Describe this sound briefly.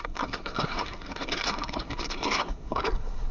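Clicks and scrapes of a UPS's plastic front faceplate being worked off its metal chassis by hand.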